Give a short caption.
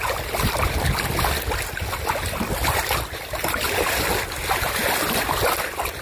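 Water rushing and splashing along a sailboat's hull as it moves under way, a steady rough wash with uneven surges, with wind gusting on the microphone.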